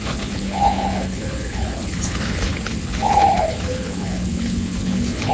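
Baby macaque giving three short, high coo calls about two and a half seconds apart.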